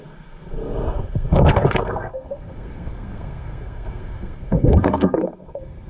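Water gurgling and sloshing around a GoPro's waterproof case as it is dunked below the surface, with two loud rushing splashes about one and a half and four and a half seconds in. Between them, underwater, there is a steady, muffled low rumble.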